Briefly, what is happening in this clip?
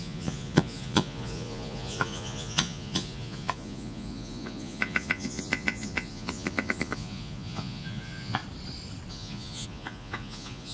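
A cleaver chopping garlic on a wooden cutting board.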